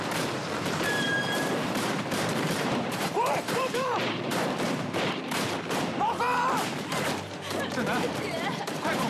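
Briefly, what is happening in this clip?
Heavy small-arms gunfire, rifle and machine-gun shots overlapping without a break.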